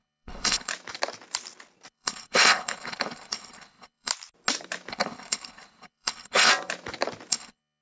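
Looped foley percussion made of sharp clicks from snapped wooden sticks and a short scrape of metal sliding. The pattern begins about half a second in and repeats about every two seconds.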